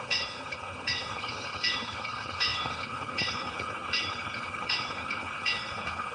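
Model train rolling along the track, a steady low rumble picked up by an action camera riding in a car of the train. Over it, a ringing tone pulses on and off at an even pace, about four pulses every three seconds.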